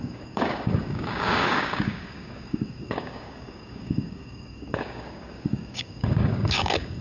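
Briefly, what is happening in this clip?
Fireworks going off: irregular low booms and sharp cracks.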